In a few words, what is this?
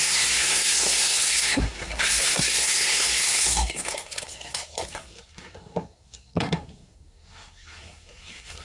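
sink sprayer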